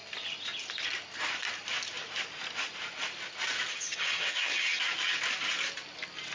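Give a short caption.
Leafy tree branches rustling and crackling in short, irregular bursts as they are pushed and handled.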